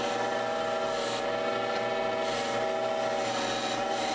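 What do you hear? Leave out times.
1935 Gallmeyer & Livingston No. 35 surface grinder grinding the steel face of a blacksmith anvil flat.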